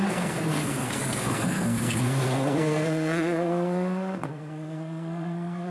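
Rally car engine at high revs, its pitch climbing steadily as it accelerates, then holding a high steady note after a cut about four seconds in.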